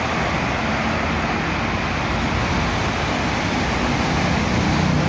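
Steady outdoor background noise of road traffic, with a low hum that grows a little louder near the end.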